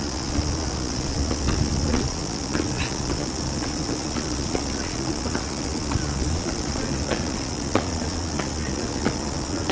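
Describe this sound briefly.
A steady, high-pitched insect chorus, with scattered footsteps tapping on stone steps as people climb past.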